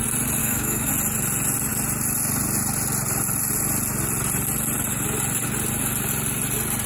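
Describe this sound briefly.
Homemade radio-controlled lawn mower driving over gravel, its 24 V gear motors fed through a BTS7960 driver board under a load test: a steady mechanical hum.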